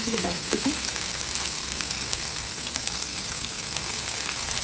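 Chopped onions, cumin seeds and green chillies sizzling steadily in hot oil in a frying pan.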